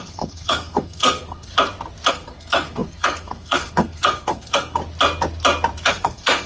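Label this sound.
ratchet wrench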